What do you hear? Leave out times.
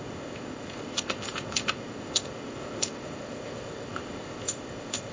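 Irregular sharp metal clicks and taps of a hand wrench working on the power steering pump's bolts and fittings, over a steady low hum.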